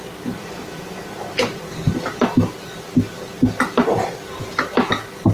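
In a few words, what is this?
rolling pin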